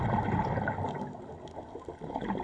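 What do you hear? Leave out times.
A scuba diver breathing underwater through a regulator.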